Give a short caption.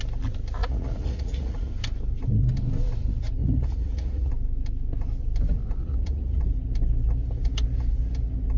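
Car engine and road noise heard from inside the cabin as the car pulls away and drives on: a steady low rumble that grows slightly louder.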